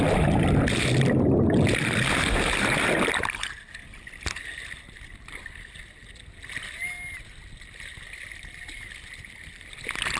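A body plunging into the sea after a jump from a cruise ship's deck, heard from a camera going under with it: a sudden loud splash, then rushing, bubbling underwater noise for about four seconds. It then drops to quieter water lapping around the camera at the surface, with a couple of sharp splashes near the end.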